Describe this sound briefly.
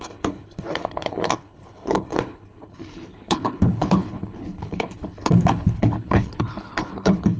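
Black metal-framed card briefcase being handled: a string of knocks, taps and clicks as it is turned over and set down on the table.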